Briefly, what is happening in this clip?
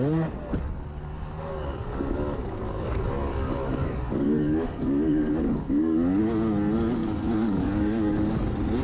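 Yamaha YZ250 two-stroke dirt bike engine revving up and down as the rider works the throttle, the pitch swinging repeatedly.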